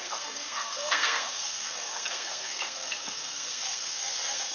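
Beef burger patty frying on a flat-top griddle, a steady sizzling hiss.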